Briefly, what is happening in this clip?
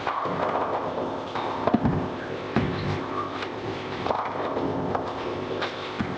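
Busy bowling-alley din: bowling balls rolling down the lanes in a continuous rumble, with a handful of sharp crashes of pins and a murmur of crowd chatter underneath.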